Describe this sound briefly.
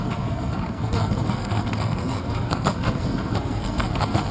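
Wind and road noise picked up by a handlebar-mounted GoPro Hero 2 on a moving bicycle, with scattered knocks and rattles from bumps in the rough pavement.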